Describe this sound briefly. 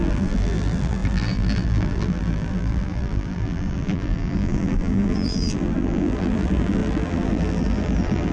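JCB 4CX backhoe loader's four-cylinder diesel engine running steadily under load while the backhoe hydraulics work the bucket through gravel.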